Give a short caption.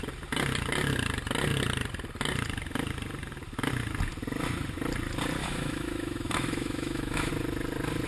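Kawasaki KFX400 sport quad's single-cylinder four-stroke engine heard from the rider's helmet, with frequent knocks and rattles as it rides over bumpy sand trail.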